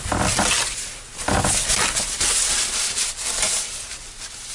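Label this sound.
paper towel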